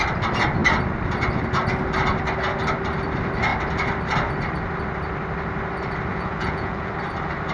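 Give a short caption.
Small off-road vehicle driving over a rough dirt track: its engine runs steadily, with a held engine tone, while the frame and rack rattle and knock over the bumps.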